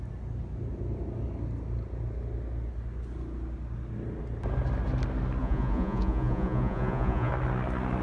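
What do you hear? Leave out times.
A steady low engine hum, with faint siren-like wails gliding in pitch.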